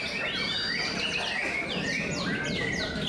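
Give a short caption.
Several caged white-rumped shamas (murai batu) singing at once in a contest: a dense, unbroken tangle of quick whistles and chattering phrases.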